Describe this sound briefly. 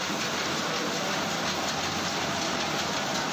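Multiend silk reeling machine running, with its water basins, making a steady, even noise that does not let up.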